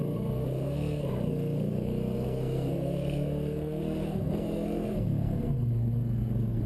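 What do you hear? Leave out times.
V8 car engine and road noise heard from on the car while driving.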